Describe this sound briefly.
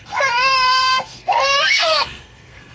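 A baby crying: three loud, high-pitched wails.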